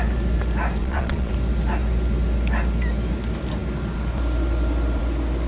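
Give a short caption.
Short, high-pitched animal calls in small clusters over a steady low rumble.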